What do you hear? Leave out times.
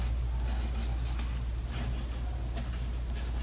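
Pencil scratching on paper in short repeated strokes, drawing curved lines, faint over a low steady hum.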